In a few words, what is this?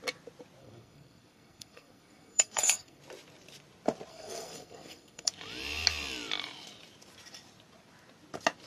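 drill motor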